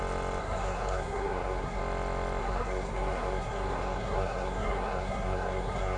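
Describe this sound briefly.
A few light clicks.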